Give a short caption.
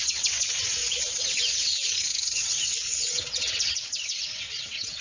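Dense chorus of many small birds chirping and twittering at once.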